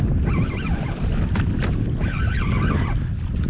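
Wind buffeting the microphone on an open boat at sea, a heavy, rough low rumble that drops out for an instant near the start.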